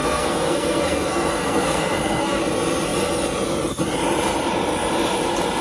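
Handheld butane blowtorch burning steadily with a loud, even roar as it lights the charcoal in a tabletop Korean barbecue grill. There is a brief dip about three and a half seconds in, and it cuts off at the very end.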